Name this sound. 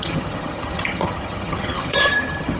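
spoon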